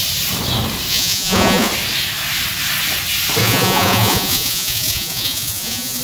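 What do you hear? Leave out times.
Garden hose spray nozzle spraying water onto a horse's wet coat: a steady hiss of spray with splashing.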